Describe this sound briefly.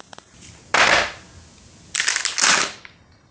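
A foil-lined ice cream wrapper crinkling and tearing as gloved hands handle it and pull it open.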